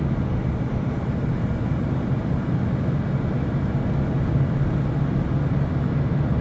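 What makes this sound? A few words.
car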